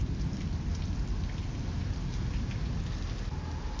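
Heavy rain pouring down on the sea and the boat: a steady, dense rush with scattered drops pattering close by.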